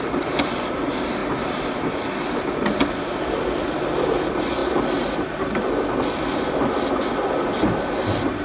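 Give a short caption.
Graphtec CE5000-60 vinyl cutter running, its motors whirring as it works.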